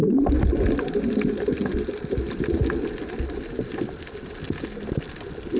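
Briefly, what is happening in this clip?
Muffled underwater sound.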